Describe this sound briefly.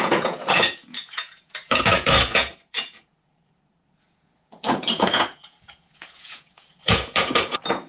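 Loose pieces of scrap metal clattering and clinking as they are handled and piled up for weighing. The clatter comes in about six short bursts with quiet gaps between them.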